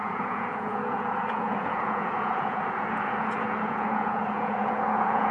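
Remote-controlled electric winch of a Harbor Freight truck-bed crane running steadily as it lowers the kayak: a continuous motor hum with a few steady tones.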